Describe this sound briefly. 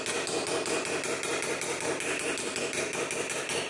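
Ball-peen hammer rapidly striking a thin sheet-metal repair panel clamped in a bench vise, shaping it over the jaws.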